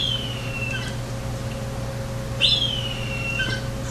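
Baby birds in a nest in a microwave vent, calling twice: two high, thin calls about two and a half seconds apart, each falling in pitch for nearly a second.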